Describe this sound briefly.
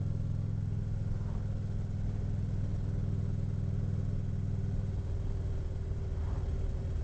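Harley-Davidson Ultra Classic Limited V-twin engine running steadily.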